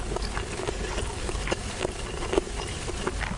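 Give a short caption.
Close-miked chewing with scattered small wet mouth clicks.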